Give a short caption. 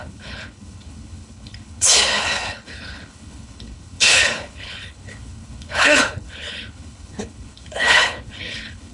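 A person's heavy breathing during kettlebell goblet squats.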